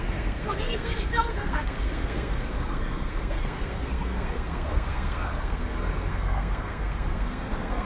Tibet Road, Huangpu District - Walking on the road
Walking in the street, Traffic Sound, Street, with moving pedestrians, Binaural recording, Zoom H6+ Soundman OKM II